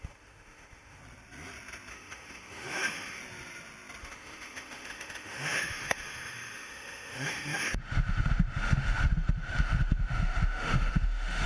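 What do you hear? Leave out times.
Polaris 600 IQ snowmobile's two-stroke twin engine running and revving.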